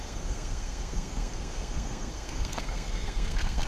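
Small water splashes and drips as hands lower a northern pike into the creek beside a kayak and let it go. The splashes start about two and a half seconds in.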